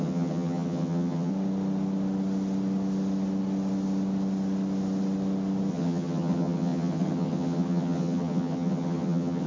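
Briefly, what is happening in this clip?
A motor or engine running at a constant speed: a loud, steady hum that does not change pitch.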